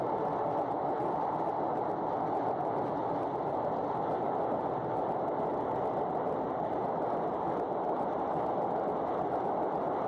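Passenger coaches of an Indian Railways express train passing at speed close by: a loud, steady rushing noise of wheels on rail and moving air, with no clear rhythm of wheel clicks.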